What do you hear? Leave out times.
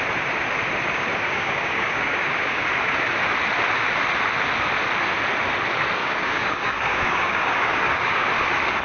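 Waterfall and rocky stream rushing steadily.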